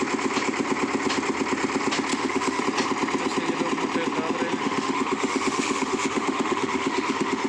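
Engine of a concrete mixer with a lift hoist running steadily, with an even chugging pulse of about six beats a second.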